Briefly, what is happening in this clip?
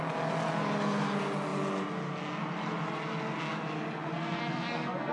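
Several four-cylinder compact stock cars racing on a short oval. Their engines run together at changing revs, with layered engine notes rising and falling as the pack goes round.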